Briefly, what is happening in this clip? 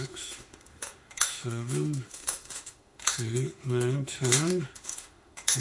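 Silver Washington quarters clinking as they are picked from a pile and dropped one at a time into a clear coin tube, with a man's voice counting the coins aloud, one short word after another.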